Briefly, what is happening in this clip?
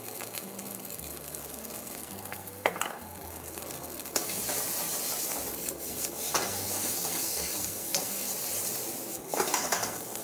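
Egg fried rice sizzling in a Chinese wok while a metal ladle stirs and breaks it up, with occasional sharp clacks of the ladle against the wok.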